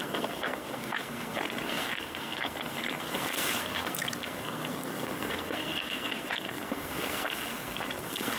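A person chewing a mouthful of cheesy noodles, with soft, irregular small clicks of the mouth.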